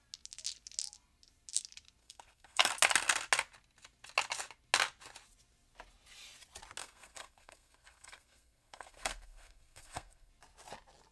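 Small plastic game dice and a black plastic insert tray being handled: a quick run of clicks and rattles about two seconds in, then scattered single clicks and knocks.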